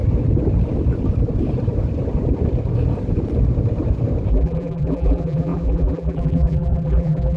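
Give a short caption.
A sailboat's inboard engine running steadily under way, a low, even drone.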